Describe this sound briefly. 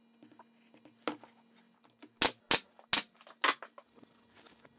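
Woodshop machines in separate bursts with quiet gaps between.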